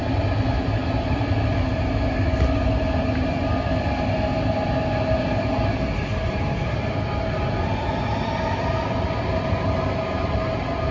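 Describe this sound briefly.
Alstom Metropolis C830C metro train departing: a steady rumble with several held whining tones.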